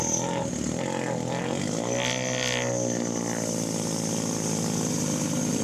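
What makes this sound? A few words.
car engine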